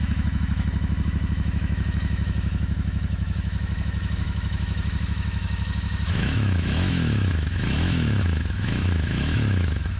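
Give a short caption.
Royal Enfield Interceptor 650's parallel-twin engine starting up and idling steadily.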